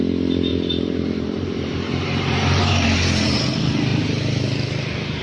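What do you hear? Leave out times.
Road traffic passing close by.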